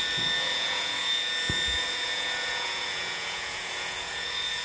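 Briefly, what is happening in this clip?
Electric dog grooming clippers with a comb attachment running with a steady hum as they cut through a dog's coat.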